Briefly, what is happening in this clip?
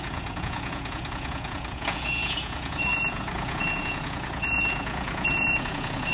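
Scania P114 truck's diesel engine running.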